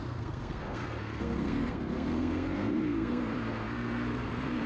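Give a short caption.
Dirt bike engine running hard as the bike climbs a dirt trail, its note rising and falling over and over as it revs.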